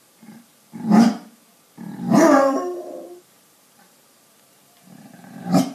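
Basset hound howling in separate calls because its owner has gone out: a short call about half a second in, a longer one a second later that falls in pitch, and another near the end.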